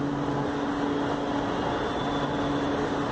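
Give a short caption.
Metro train standing at the platform with its doors open, its on-board equipment giving a steady hum and rush of noise.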